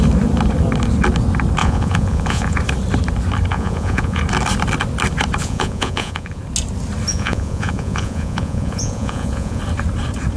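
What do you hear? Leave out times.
Irregular clicks and light rattling from fly-fishing gear being worked while a carp is played, over a low rumble of handling noise.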